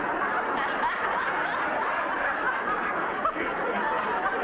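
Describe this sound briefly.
Sitcom audience laughter: many people laughing at once, holding steady without a break.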